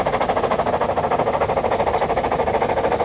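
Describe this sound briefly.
Steam rack locomotive of the Brienz Rothorn railway working uphill, its exhaust beats and running gear making a steady, fast clatter that grows louder.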